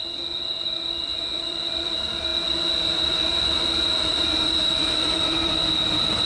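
Diesel-hauled freight train approaching, its locomotives growing steadily louder, with a steady high-pitched squeal throughout.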